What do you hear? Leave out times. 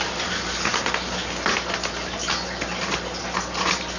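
Razor blade slicing the packing tape along a cardboard box's seam and the cardboard flaps being pulled apart: irregular scratchy crackles and clicks of blade, tape and cardboard.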